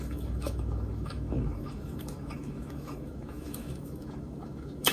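A person chewing a mouthful of ramen noodles, with faint mouth clicks and a sharper click near the end.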